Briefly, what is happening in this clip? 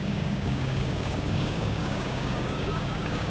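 Off-road SUVs driving through a shallow water crossing, with water rushing and splashing around the wheels and the engine rumbling underneath.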